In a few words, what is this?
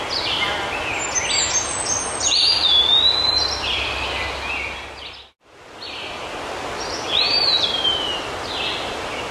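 bird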